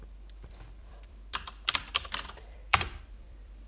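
Keystrokes on a computer keyboard: a quick run of about half a dozen taps typing the command 'claude' at a terminal prompt, then a single keystroke about half a second later that enters it.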